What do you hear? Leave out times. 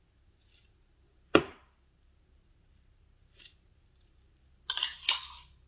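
A metal spoon clinking and scraping against a ceramic bowl and plate while scooping and spreading mashed avocado. There are a few short knocks.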